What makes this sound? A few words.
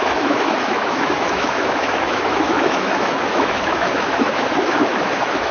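river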